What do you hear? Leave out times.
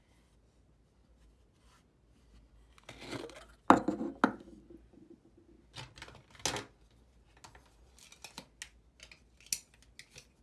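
Hard 3D-printed plastic pencil case being handled: its two tube halves pulled apart, set down on a wooden tabletop and pushed back together. The sound is scattered clicks, knocks and scraping in short clusters with quiet gaps between them.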